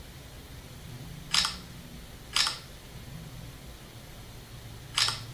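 Three short smartphone camera shutter clicks: two a second apart, then a third about two and a half seconds later, against near silence.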